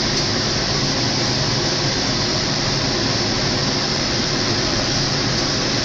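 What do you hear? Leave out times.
Portobello mushroom caps sizzling on a hot flat-top griddle.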